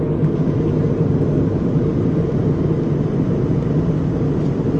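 Steady low drone of an airliner's cabin noise in flight, engine and airflow heard from a passenger seat, with an even hum underneath.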